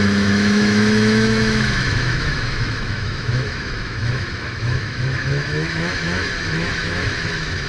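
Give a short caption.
Snowmobile engine revving up and easing off as it is ridden.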